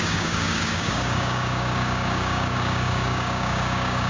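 An engine running steadily with an even hum. About a second in, the hum changes to a steadier, slightly lower pitch.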